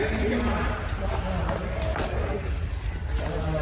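One sharp pop of a pickleball about two seconds in, over faint voices and chatter.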